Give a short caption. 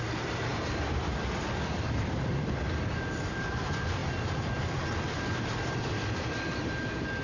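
Intermodal freight train of semi-trailers on flatcars rolling past: a steady, loud rumble of wheels on rail with clicking over the rail joints and a thin, steady high-pitched squeal over it.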